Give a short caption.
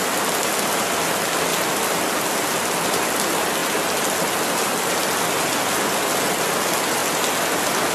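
Heavy rain falling steadily through tall trees, an even, unbroken hiss with no thunder.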